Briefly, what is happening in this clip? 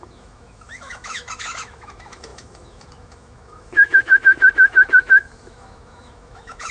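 Eastern rosella calling.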